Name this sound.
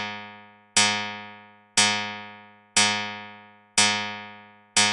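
test tone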